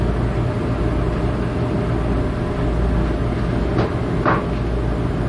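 Steady low hum of room noise, with a short knock about three and a half seconds in and a louder, sharper knock half a second later.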